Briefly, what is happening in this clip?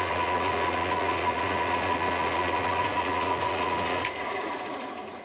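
Burgess BBS-20 Mk II bandsaw switched on with a click and running with no load: its electric motor hums steadily.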